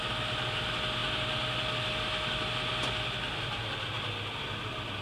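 Hardinge HLV-EM super precision tool room lathe running at its top spindle speed of 3,000 RPM: a steady low hum under a whine, the whine slipping slightly lower and fading about three and a half seconds in.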